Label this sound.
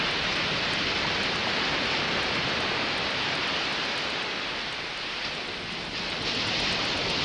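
rushing noise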